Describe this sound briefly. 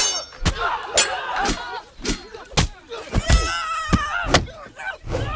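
Staged fight hits: a quick run of sharp punch-and-kick impact thuds, about nine in all, some ringing briefly, with wavering cries or shouts between them.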